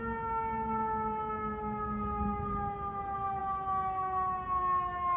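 FDNY fire engine's mechanical siren winding down: one long wail that falls slowly and steadily in pitch, over a low traffic and engine rumble.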